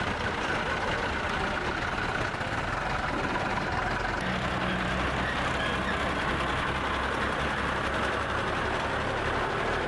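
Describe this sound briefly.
Engines of vintage lorries and vans running at low speed as they drive slowly past.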